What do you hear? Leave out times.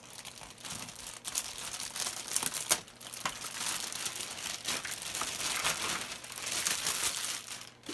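Thin plastic bags crinkling and rustling as they are opened and emptied by hand, in irregular bursts with a few sharp clicks.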